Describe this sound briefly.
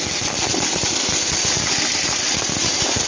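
Bagless upright vacuum sucking up a glittery mix of beads, sequins and grit.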